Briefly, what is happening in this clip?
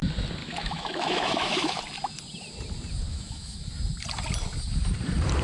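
A hooked largemouth bass thrashing and splashing at the water's surface beside a kayak, with water sloshing.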